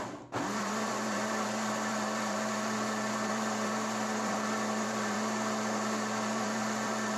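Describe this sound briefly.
Electric kitchen blender motor running on a jar of homemade soap mixture (oil, lye solution and cornmeal), beating it to soap trace.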